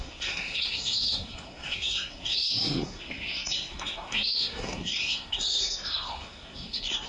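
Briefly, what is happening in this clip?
Caged domestic canaries chirping in quick, irregular runs of short, high calls.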